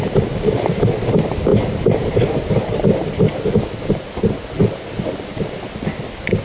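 Footsteps on grass and soft ground, a steady run of low thumps about three a second, picked up by a camera carried by the walker.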